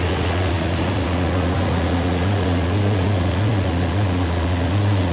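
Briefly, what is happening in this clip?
Embraer E-190 airliner's turbofan engines running with a steady mix of noise and tones.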